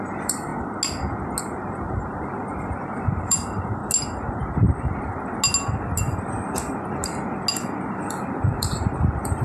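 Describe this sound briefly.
A utensil clinking against a bowl while boiled eggs are mashed in it: irregular light strikes, each with a short high ring, over a steady background hiss.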